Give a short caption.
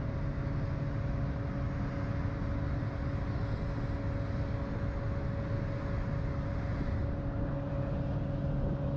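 Steady machine drone on an airport apron: a constant low hum with a rushing hiss over it, unchanging in pitch and level throughout.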